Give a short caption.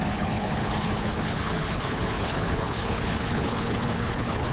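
Formula 750 race car engine running hard at speed, heard onboard over a rushing noise.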